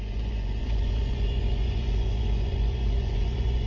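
12-valve Cummins diesel engine running steadily just after starting, once its fuel system had been primed by cracking the fuel bowl.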